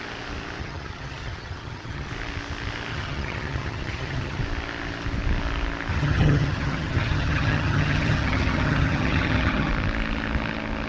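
Steady engine hum that grows louder from about three and a half seconds in, with gusts of wind on the microphone, the strongest about six and a half seconds in.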